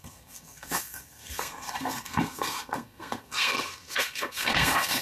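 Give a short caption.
Paper pages of a thin picture book being turned and handled: an irregular run of soft paper rustles and light knocks.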